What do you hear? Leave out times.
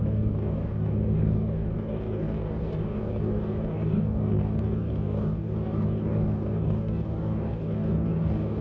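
Sea-Doo Fish Pro jet ski engine running steadily at low speed.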